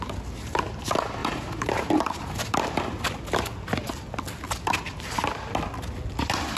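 One-wall paddleball rally: the rubber ball smacks off the solid paddles and the concrete wall in sharp pops at an irregular pace, about one or two a second.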